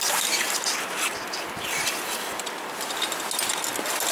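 Climbing gear on a harness handled as the climber moves up the rock: quiet rustling with a few light clinks of carabiners, more of them near the end.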